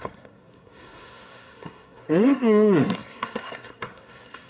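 Soft clicks and small scraping sounds of spoon-feeding, with one loud voiced sound about two seconds in, held for about a second, its pitch rising and then falling.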